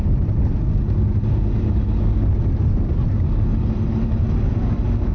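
Steady engine and road rumble of a moving bus, heard from inside the passenger cabin.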